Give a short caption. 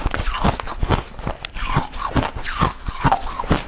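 Crushed ice being bitten and chewed in the mouth, picked up close by a clip-on microphone: a dense, continuous run of crisp crunching cracks.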